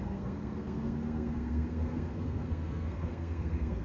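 A motor vehicle's engine running steadily nearby: a continuous low hum and rumble.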